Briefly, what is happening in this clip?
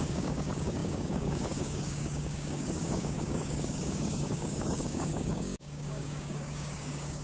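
Steady engine hum of a passenger river vessel under way, mixed with wind buffeting the microphone and water rushing in the wake along the hull.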